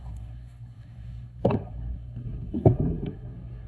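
Two sharp knocks about a second apart as cut geode halves are handled and set down, over a low steady hum.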